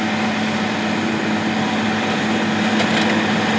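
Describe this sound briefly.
Case IH Steiger 580 Quadtrac tractor's 580-horsepower diesel engine running steadily under load while it pulls a strip-till bar through the soil. It grows gradually louder as the tractor comes closer.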